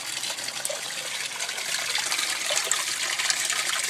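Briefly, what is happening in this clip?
Water trickling and splashing steadily into an aquaponics fish tank, the surface rippling with small bubbles.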